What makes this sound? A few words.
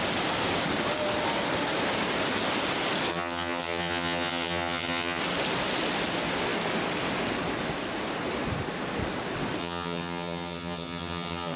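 wind and surf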